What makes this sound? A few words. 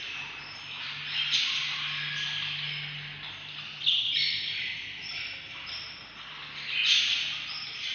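budgie chick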